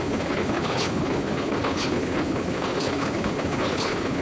Rain falls on the sunroof while a clock ticks and a dog sleeps.
Kensington, CA, USA